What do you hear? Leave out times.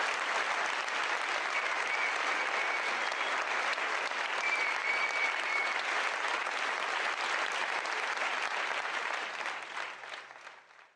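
Audience applauding, dense and steady.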